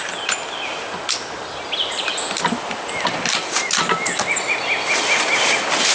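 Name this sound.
birds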